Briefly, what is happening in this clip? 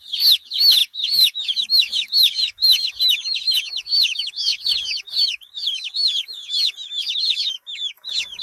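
A flock of newly arrived Cobb 500 broiler chicks peeping nonstop, many short, high, downward-sliding peeps overlapping.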